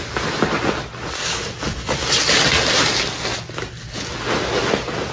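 Bubble wrap rustling and crinkling as hands pull it back and cut it open, with small crackles and clicks throughout, busiest a little past one and a half seconds in.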